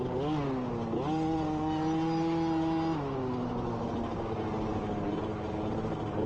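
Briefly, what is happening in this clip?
Small youth dirt bike engine heard close up from on board, revving up and down over and over as the rider accelerates and backs off, with a few longer stretches held at a steady pitch.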